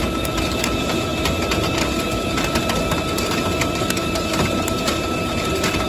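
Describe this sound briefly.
Haas ST-40 CNC lathe turning a part under flood coolant: steady machine running with a few constant whining tones, a coolant spray hiss and a dense patter of clicks.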